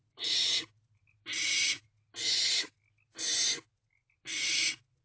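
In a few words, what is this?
barn owl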